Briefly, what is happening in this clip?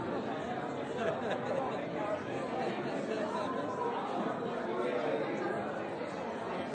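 Indistinct chatter of many people talking at once in a large hall, with no single voice standing out.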